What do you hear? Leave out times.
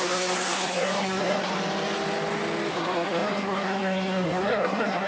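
Several four-cylinder Pony Stock race car engines running together at moderate revs, their pitches rising and falling and overlapping as the cars circle the track at reduced speed.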